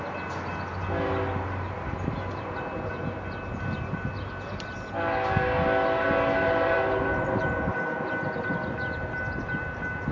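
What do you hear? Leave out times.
Diesel locomotive air horn sounding two blasts.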